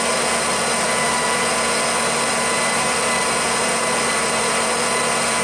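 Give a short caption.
A few faint clicks.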